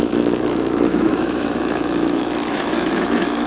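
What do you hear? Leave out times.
A DIY radio-controlled electric mower running, its 120 W 24 V e-scooter motor spinning a brush-cutter blade through grass as hoverboard hub motors drive the wheels. It gives a steady hum that wavers a little in pitch, over a hiss.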